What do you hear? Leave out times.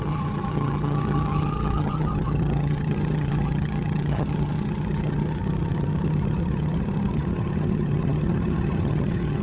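Bizkart rental kart's engine running hard, heard from the driver's seat, its pitch sliding down and back up several times as the kart slows for corners and accelerates out of them.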